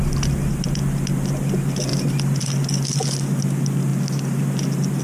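Light, irregular clicks and taps of metal pliers working a hook free from a small fish, over a faint steady low hum.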